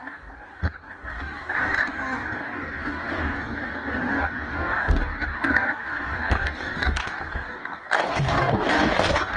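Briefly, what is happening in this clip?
Ocean whitewater rushing and splashing over a surfboard, heard close up from the board's nose.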